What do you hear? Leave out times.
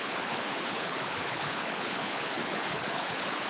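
Small mountain creek rushing steadily over rocks and riffles.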